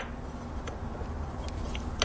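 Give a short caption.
A few light metallic clinks and taps as a brass punch is fitted through the rusted rear wheel hub against the seized free-wheeling axle pin of a Bolens 1050 tractor.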